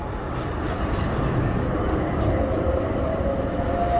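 TMK 2100 tram pulling away and passing close by, its electric drive whining and rising in pitch as it speeds up, over the rumble of steel wheels on the rails. The sound grows louder as the tram comes alongside, with a few light clicks from the running gear about halfway through.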